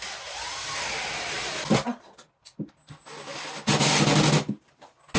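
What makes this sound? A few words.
cordless drill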